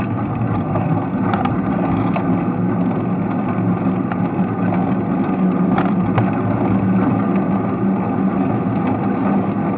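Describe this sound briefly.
Motor traffic running close by on a city street: a steady engine hum.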